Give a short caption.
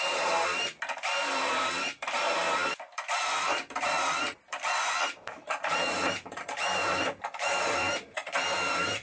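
Cordless drill boring pocket holes through a pocket-hole jig, its motor whining in a dozen or so short runs that start and stop.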